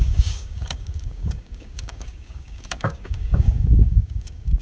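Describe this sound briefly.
Ice cracking and clicking on a frozen car.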